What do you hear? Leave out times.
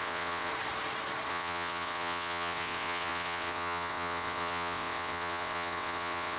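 Canister pet grooming blower dryer running steadily on a dog's coat: a constant rush of air with a steady high whine from its motor.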